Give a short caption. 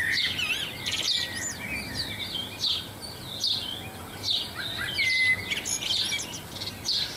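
Small garden songbirds chirping and twittering: a steady run of short, high repeated chirps, with stretches of lower, rapid twittering.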